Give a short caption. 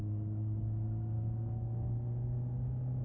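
Suzuki GSX1250FA's inline-four engine pulling on the road, its pitch rising steadily in four long stretches with short breaks between, over a steady low drone.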